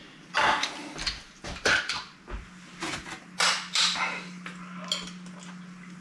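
Spoon and kitchen containers clinking and knocking as sauce is spooned into a container: several sharp clicks, the loudest about halfway through. A low steady hum comes in at the same moment.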